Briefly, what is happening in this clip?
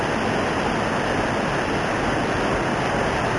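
Fast-flowing stream water rushing steadily.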